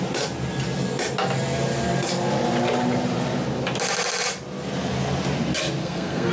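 Sharp clicks and knocks of workshop work, roughly a second apart, with a brief hiss lasting about half a second just past the middle, over a low steady hum.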